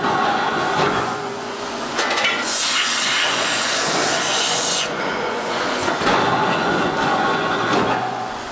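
Forging-shop machinery running with metallic clatter from the press and tools. About two and a half seconds in, a loud hiss lasting about two seconds as a nozzle blasts a spray onto the hot forging die.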